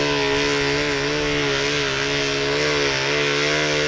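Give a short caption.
Modified 1500cc-class garden pulling tractor's engine running at high revs under full load while dragging a weight-transfer sled.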